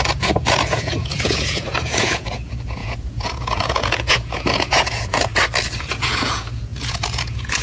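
Scissors snipping through a sheet of painted paper in a run of short cuts, with a couple of louder clicks near the end.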